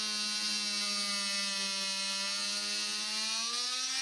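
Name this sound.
oscillating multi-tool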